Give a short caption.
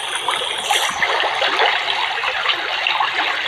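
Steady rushing of water, waves washing on a sandy shore, with no distinct animal calls.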